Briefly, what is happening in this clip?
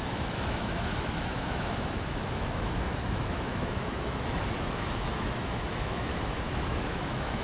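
Steady rushing of Gitgit waterfall's strong flow of water, an even noise with no pitch.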